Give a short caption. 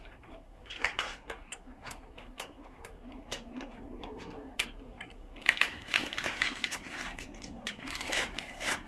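A person biting and chewing food, with crunching and many small clicks throughout.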